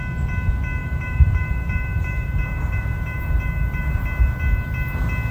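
Railroad grade crossing bell ringing at about three strikes a second, with wind rumble on the microphone; the bell stops just at the end as a train approaches.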